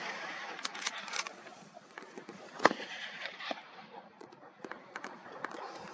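A single sharp rifle shot about two and a half seconds in, with several fainter sharp cracks before and after it, during a driven boar hunt.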